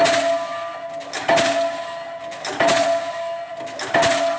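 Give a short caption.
Diesel pile hammer driving a PHC spun concrete pile.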